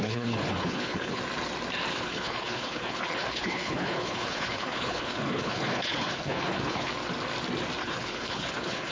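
Pakbet vegetables simmering in an aluminium pot, a steady bubbling hiss, while a metal ladle stirs them with scattered short scrapes and knocks against the pot.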